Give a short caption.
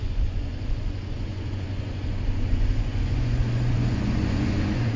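Vehicle engine running while driving on a dirt road.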